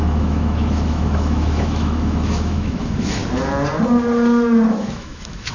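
A dairy cow mooing once, about three seconds in: a single call that rises in pitch and is then held for about a second. Before it, a steady low hum stops about two and a half seconds in.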